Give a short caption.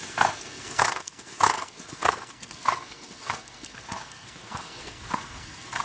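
Ridden horse moving at a steady gait in a sand arena.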